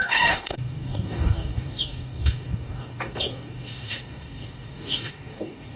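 Scattered short bird calls, one every second or so, over a faint low hum.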